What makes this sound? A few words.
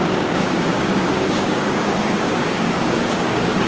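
traffic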